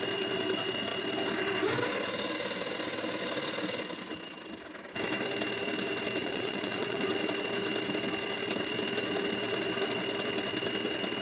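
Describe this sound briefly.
Lathe motor running steadily as an improvised buffing machine, its spinning wheel sanding and polishing a carabao-horn slingshot frame pressed against it, with a steady high whine.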